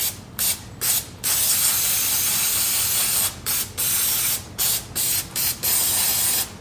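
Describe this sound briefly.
Aerosol spray can with a straw nozzle hissing in repeated sprays.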